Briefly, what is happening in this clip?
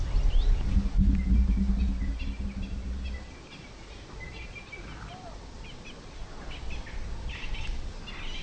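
Small birds chirping and calling in the bush, short scattered calls throughout.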